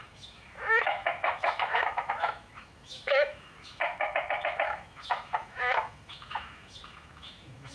紅瓦厝山居民宿, Puli Township - Small ecological pool
Frogs chirping, Small ecological pool
Zoom H2n MS+ XY